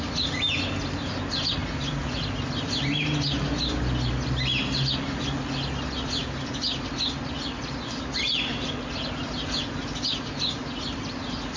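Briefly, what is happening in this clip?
Birds chirping.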